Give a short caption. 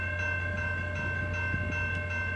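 Level-crossing warning bell ringing in rapid, even strokes, over the low steady drone of a diesel passenger locomotive idling at the station.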